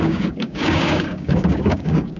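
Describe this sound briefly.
Plastic ice chest being opened and handled: a few irregular knocks and clunks of the lid.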